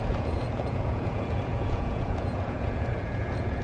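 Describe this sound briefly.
HO scale model freight train rolling past on the layout track: a steady rumble with faint metallic clicks and a thin ringing from the wheels. Real rain falls throughout.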